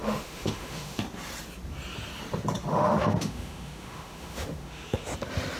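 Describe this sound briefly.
Plastic Transformers toy figures being handled and set down on a wooden tabletop: scattered light clicks and knocks.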